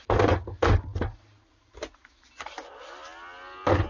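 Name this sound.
battery charger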